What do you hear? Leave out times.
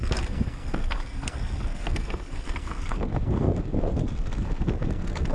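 Wind buffeting an action camera's microphone and a mountain bike's tyres rolling over dirt and rocks on a fast downhill ride, with rattling from the bike.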